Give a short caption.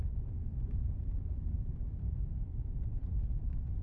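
Steady low background rumble, like a running vehicle or a distant drone.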